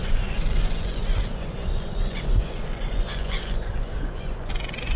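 Wind rumbling on the microphone, with birds chirping faintly and a few short crunches of footsteps on sand. A short buzzing trill comes near the end.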